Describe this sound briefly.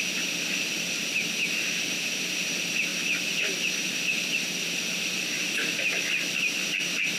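Young ducks peeping.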